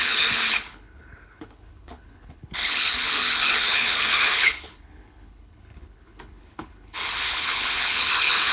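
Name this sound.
power drill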